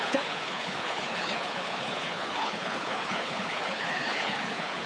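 Steady field ambience from a soccer broadcast: an even hiss of open-air stadium atmosphere with faint, distant shouts from the players. There is a single knock about half a second in, such as a ball being kicked.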